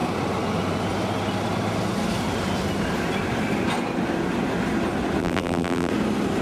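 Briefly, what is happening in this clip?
Digitised Jouef model draisine running along model railway track while pushing a wagon, its motor and wheels giving a steady running hum. The low hum shifts in pitch a few times, and a faint high whine slowly rises and falls as the speed changes.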